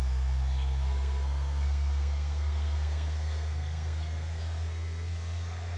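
Heavy truck's diesel engine pulling slowly uphill under load: a loud, steady deep drone with the turbo howling, easing off slightly near the end.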